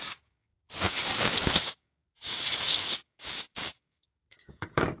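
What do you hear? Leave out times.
Aerosol spray can fired into a lock cylinder to flush grime out of the seized detent's bore.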